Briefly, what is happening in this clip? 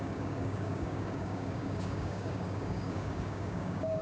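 A steady low hum over a constant rumbling noise, with a few faint ticks.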